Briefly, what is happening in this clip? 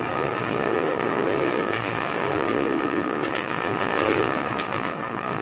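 Steam train on the rails.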